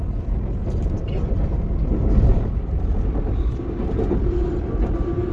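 Inside a crowded BTS Skytrain carriage, the electric train runs with a steady low rumble. A humming tone joins about three and a half seconds in.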